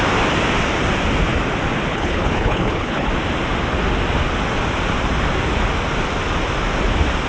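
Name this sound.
ocean waves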